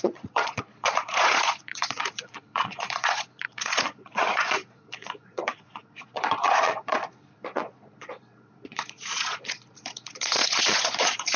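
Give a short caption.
Foil-wrapped hockey card packs handled and torn open by hand, the wrappers crinkling in repeated bursts of crackly rustling, with small clicks and taps between.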